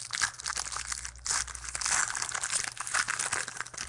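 Wrapper of a baseball card pack crinkling and being torn open, a dense run of quick rustles and rips, loudest about one and a half to two seconds in.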